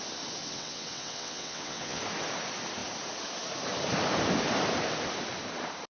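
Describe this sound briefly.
Ocean surf.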